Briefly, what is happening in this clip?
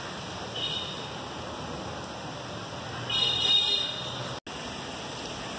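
Steady city street traffic noise.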